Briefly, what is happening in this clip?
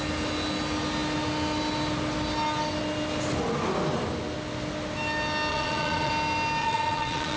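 Omnitech Selexx PAL CNC router machining a panel: its spindle gives a steady whine in several tones over a constant rushing of cutting and dust extraction.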